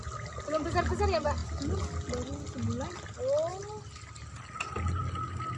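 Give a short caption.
Pond water trickling and splashing, with voices in the background.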